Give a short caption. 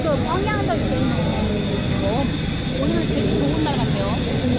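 Voices calling out.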